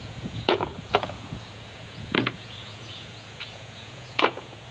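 Plastic vent caps on golf-cart lead-acid batteries being handled and knocked against the battery tops: several sharp clicks and knocks at irregular intervals. The cells are being opened to top up with battery water.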